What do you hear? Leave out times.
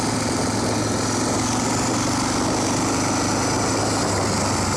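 Small engine of a vehicle running steadily while riding along a road.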